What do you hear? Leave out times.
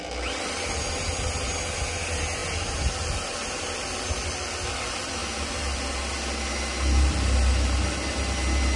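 Electric drill running steadily, boring screw holes through a deer's skull cap to fix the antlers to the form.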